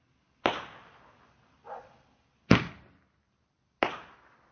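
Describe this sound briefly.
Fireworks going off.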